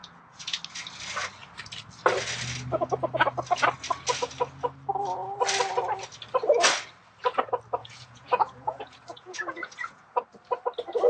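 Chickens clucking, with scattered knocks and taps and a low hum underneath for much of the time.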